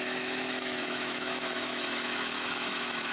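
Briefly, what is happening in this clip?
A competition pulling tractor's engine at full throttle hauling the weight sled.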